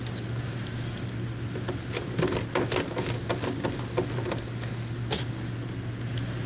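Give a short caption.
Screwdriver driving a small screw into a bill validator's metal bezel plate, fastening the grounding wire: irregular sharp metal clicks and ticks as the tip works the screw head, over a steady low hum.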